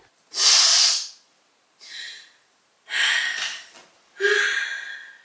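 A woman's breaths: three loud breaths about a second apart and one faint one, the last ending in a short voiced sigh.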